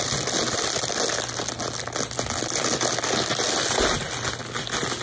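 Clear plastic bags around fidget toys crinkling and rustling as they are handled, with one sharp tap about four seconds in.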